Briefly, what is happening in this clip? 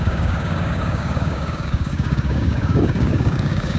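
A vehicle engine running steadily while driving slowly, a continuous low rumble.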